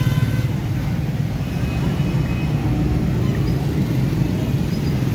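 Street traffic: a steady low rumble of vehicle engines from passing cars, motorcycles and auto-rickshaws.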